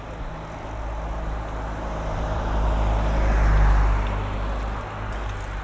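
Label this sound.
car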